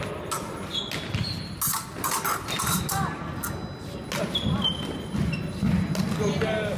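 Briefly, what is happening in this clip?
Épée fencing bout.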